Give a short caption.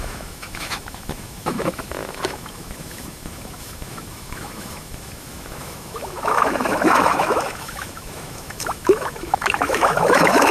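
Kayak paddle strokes: the paddle blades dip and swish through calm water.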